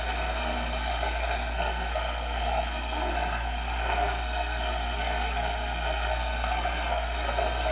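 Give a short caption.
Weather alert radio receiving a NOAA Weather Radio broadcast through heavy, steady static hiss over a constant low hum.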